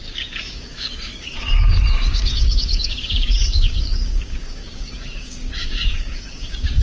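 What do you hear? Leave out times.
Dawn chorus of several songbirds, many short calls and chirps overlapping.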